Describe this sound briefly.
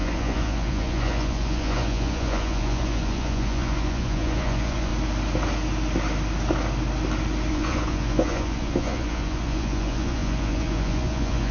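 Concrete mixer truck running steadily with its engine and drum going as it pours concrete down the chute.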